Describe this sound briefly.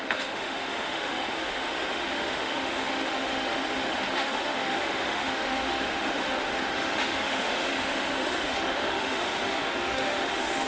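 Refrigerator compressor running with a steady mechanical hum, with a few light clicks.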